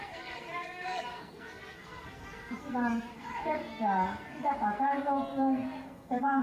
Anse, Wakamatsu Ward, Kitakyushu, Fukuoka, Japan - High School Baseball Practice
Sunday baseball practice in the Wakamatsu industrial area.